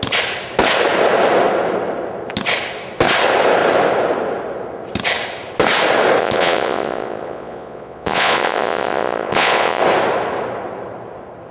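Old 'Gulf War' consumer aerial firework going off in the sky: about nine sharp bangs, several in close pairs, each followed by a long rolling echo that fades over a couple of seconds. A couple of its shots don't go, which the shooter puts down to the item's age.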